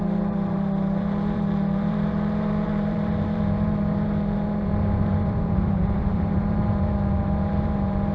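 XK X380 quadcopter's motors and propellers running with a steady hum, picked up by the camera on the drone itself, over a low uneven rumble.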